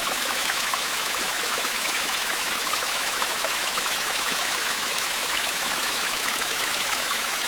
Sound effects > Natural elements and explosions
Forest creek
A small creek of flowing water in the middle of a forest
flowing, river, stream